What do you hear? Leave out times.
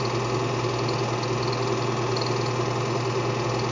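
Film projector running steadily: an even motor hum with a strong low mains-type drone and the whirr of the mechanism, unchanging throughout.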